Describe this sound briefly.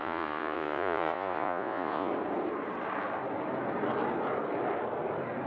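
Jet noise from a Lockheed Martin F-22A Raptor's twin turbofan engines passing overhead and banking away.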